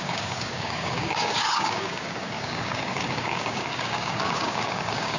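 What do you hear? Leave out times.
Wooden chopsticks stirring and fluffing freshly cooked rice in an aluminium mess tin.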